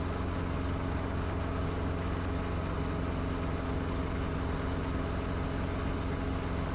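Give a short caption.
Training helicopter's engine and rotor running steadily, heard from inside the cockpit, as it hover-taxis low over the field toward a landing pad.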